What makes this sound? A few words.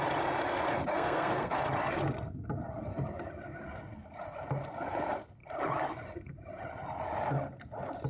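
RC truck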